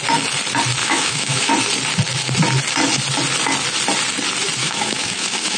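Onions, green chillies and ginger-garlic paste sizzling in hot oil in a non-stick kadai, with a steel ladle scraping and clicking against the pan as it stirs. The stirring clicks thin out near the end while the sizzle keeps going.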